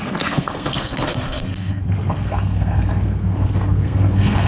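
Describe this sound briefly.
Clicks and knocks of rod and tackle handling.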